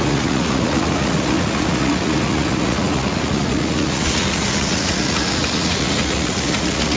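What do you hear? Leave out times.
Steady machinery hum in a printing hall, with a few low steady tones.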